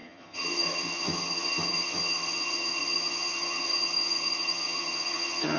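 A boxing gym's electric round timer ringing steadily and continuously for about six and a half seconds, signalling a round change. A single thud sounds about five and a half seconds in.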